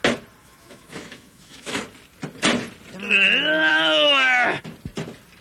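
Trash being dumped into a metal garbage can, with a few sharp knocks and thuds, then a drawn-out wordless voice that rises and falls in pitch for about a second and a half.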